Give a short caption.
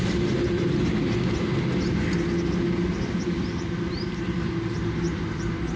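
Small birds chirping in many short, quick rising calls over a steady low hum.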